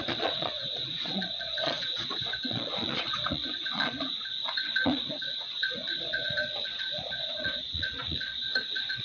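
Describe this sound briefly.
Cows moving about in a dirt yard, with many short knocks and clicks. A steady high-pitched whine runs underneath.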